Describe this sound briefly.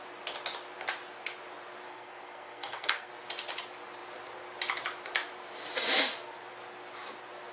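Computer keyboard being typed on in short scattered runs of keystrokes.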